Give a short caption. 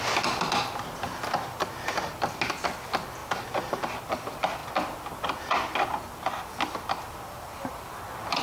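Irregular light clicks and knocks of plastic and metal parts being handled as the air intake tube and air box are refitted on the engine.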